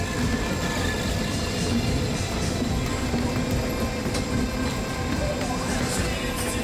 venloer str. - karussell / little merry-go-round
repeatin machine noise of a little merry-go-round